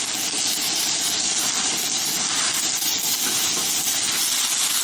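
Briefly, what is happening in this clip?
Burger patties sizzling and frying in a cast-iron skillet on a propane camp stove, with a few sharp metal clinks of a plate and spatula against the pan.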